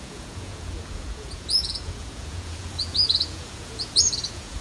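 A hungry young bird begging for food, giving three short runs of quick, high chirps about a second apart.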